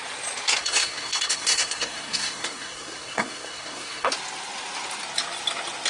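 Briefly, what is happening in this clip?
Irregular sharp metallic clinks and knocks from steel ball-mould trays and plates being handled and set down.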